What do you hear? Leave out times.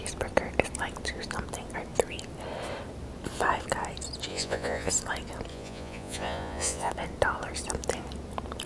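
Close-miked chewing of a mouthful of burger and fries, with many small wet mouth clicks and smacks coming irregularly throughout.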